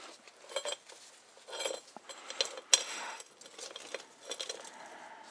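Old, worn steel roller chain being handled and laid over a toothed drive sprocket, its links clinking and rattling irregularly, the loudest rattle about halfway through.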